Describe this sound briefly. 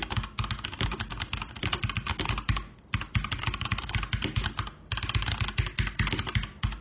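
Typing on a Keychron K4 96% mechanical keyboard with an aluminium frame and hot-swappable brown switches: a continuous clatter of keystrokes, broken by a few brief pauses.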